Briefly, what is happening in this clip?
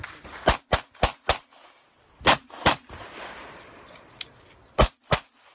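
Glock pistol fired in rapid strings of two to ten shots, about three dozen in all.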